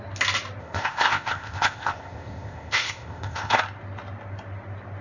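Ice cubes dropped into a plastic blender jar on top of watermelon chunks, clattering in about six separate irregular knocks.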